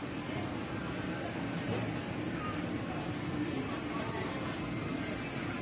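Indoor market background din with a run of short, high-pitched squeaks repeating a few times a second.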